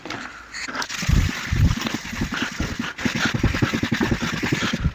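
Red Scotch-Brite abrasive pad scrubbed by hand over a painted ABS plastic car grille, a rapid run of short, scratchy back-and-forth strokes starting about a second in, as it sands off old flaking paint.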